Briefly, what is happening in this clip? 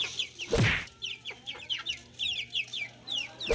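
Native chickens in a wire cage clucking and peeping: a rapid run of short, high, falling notes.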